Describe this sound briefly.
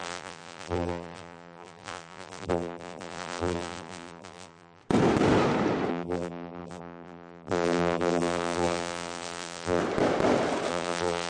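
Aerial fireworks.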